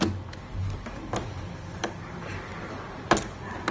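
A few sharp, irregular clicks of a small screwdriver prying at the seam of a coffee machine's plastic casing, metal tip and plastic clips snapping against the panel.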